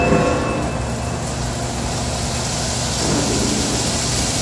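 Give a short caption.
Cooking at a stovetop.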